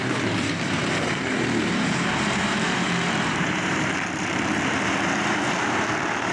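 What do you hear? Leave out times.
Several Ford Crown Victoria race cars' V8 engines running hard together, their pitch rising and falling as they accelerate and pass.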